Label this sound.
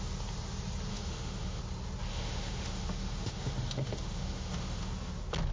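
car door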